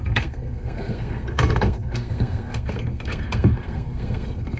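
Cheap band-type piston ring compressor being tightened with a hex key around a piston: faint, irregular ratchet clicks as the band squeezes the piston rings.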